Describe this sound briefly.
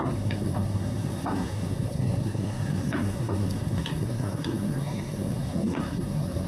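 Irregular clinks and taps of utensils against bowls and dishes, a dozen or so light knocks, over a steady low hum.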